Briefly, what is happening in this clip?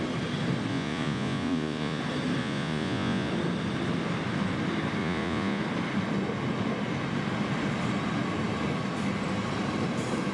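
Passenger coaches of a long train rolling past, wheels rumbling and clicking over the track.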